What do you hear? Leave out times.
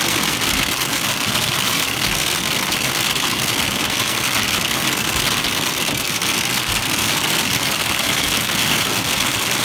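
Heavy rain pelting a moving car's windshield and roof, heard from inside the cabin as a steady, dense patter of drops.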